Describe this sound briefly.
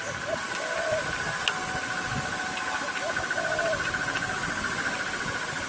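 Forest ambience.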